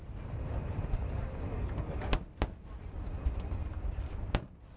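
Aerial fireworks shells bursting: two sharp bangs in quick succession about two and a half seconds in, and another near the end, over a continuous low rumble.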